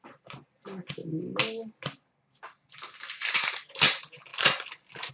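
Trading cards being handled at a glass counter: scattered light clicks and taps, then about halfway through a quick run of crisp brushing, sliding and flicking noises as cards are slid off the stack and riffled through.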